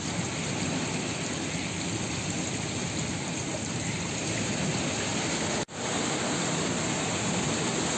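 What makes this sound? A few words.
ambient noise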